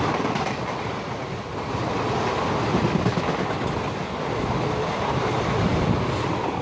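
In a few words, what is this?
train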